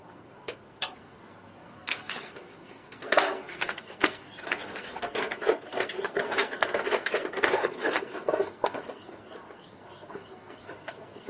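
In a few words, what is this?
plastic sheet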